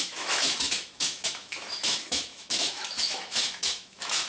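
A dog whimpering eagerly for a treat, among quick, repeated crinkles of a plastic dog-treat bag.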